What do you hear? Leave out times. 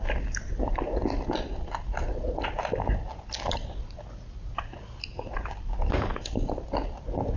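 Close-miked chewing of ice cream topped with cashews and raisins: wet mouth sounds with crunching bites, in stretches broken by short pauses.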